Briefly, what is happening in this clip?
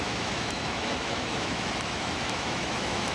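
Steady, even hiss of heavy rain mixed with traffic noise from a nearby elevated highway.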